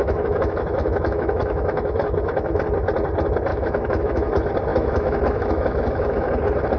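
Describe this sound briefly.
Auto rickshaw engine idling steadily, with an even, rapid putter.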